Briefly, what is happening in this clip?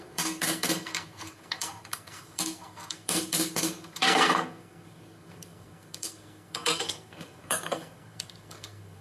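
Bursts of quick metallic clicks and taps from a screwdriver and hand tools working on a Massey Ferguson 440 tractor's starter motor field coil housing clamped in a vise.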